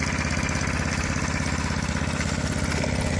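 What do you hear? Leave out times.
Mini bike's small engine idling steadily with an even, rapid beat.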